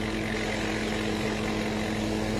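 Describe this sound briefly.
Light helicopter hovering, its engine and rotor running with a steady, unchanging hum.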